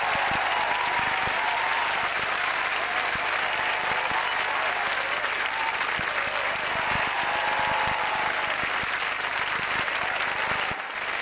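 Large studio audience applauding steadily, with a few voices cheering over the clapping. The applause drops out for an instant near the end, then carries on a little quieter.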